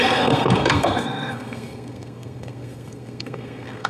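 A few sharp clicks with a short rustle of small tools being handled during circuit-board soldering work, then quiet with one more click near the end.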